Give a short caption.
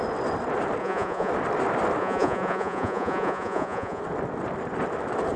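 Steady rushing noise of riding a bicycle along a town road.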